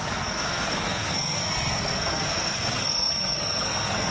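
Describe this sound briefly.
Airbus H160 helicopter running on the ground with its rotors turning, a steady loud rotor and engine noise with a thin high turbine whine held over it.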